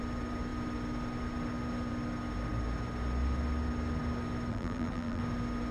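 Steady room hum and hiss with several constant tones, and a low rumble that swells for about a second around the middle.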